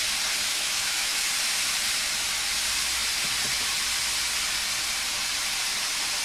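Cubed chicken sautéing in butter and olive oil in a skillet: a steady sizzle.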